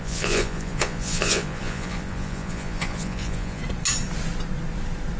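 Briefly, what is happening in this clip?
Chef's knife cutting through a dragon fruit onto a wooden cutting board.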